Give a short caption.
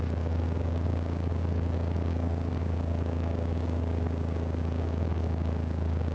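Steady, loud drone of a light plane's engine heard from inside the cabin.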